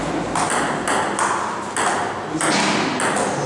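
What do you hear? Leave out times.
Table tennis rally.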